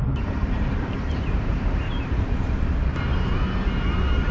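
Small outboard motor running steadily on a dinghy under way, with wind on the microphone. A wavering high-pitched wail comes in about three seconds in.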